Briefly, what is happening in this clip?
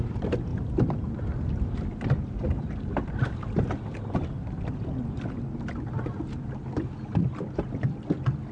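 Small waves lapping and slapping against a bass boat's fiberglass hull in irregular little ticks and splashes, over a steady low wash.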